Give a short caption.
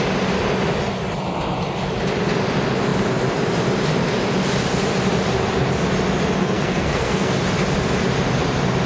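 New York City subway train moving along the station track, with a steady rumble of wheels and motors.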